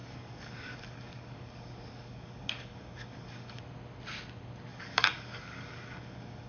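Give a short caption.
Yarn being handled and drawn across the warp strings of a cardboard loom: soft rustles and three light clicks.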